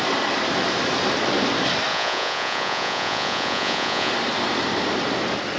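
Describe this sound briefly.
Steady outdoor harbour noise: a constant rushing hiss with a low, even mechanical hum underneath, and no distinct events.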